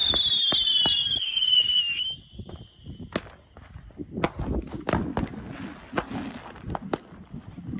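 Fireworks: a whistling firework gives a falling whistle for about two seconds near the start, with small pops under it, then a string of sharp bangs about a second apart as shells go off.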